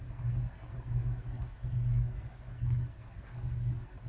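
Computer mouse clicking, about seven separate clicks a little under a second apart, as faces of a 3D mesh are picked one at a time. A steady low hum runs underneath.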